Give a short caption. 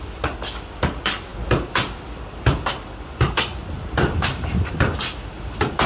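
Football being kicked and bouncing on concrete paving slabs, with shoes scuffing and tapping on the slabs.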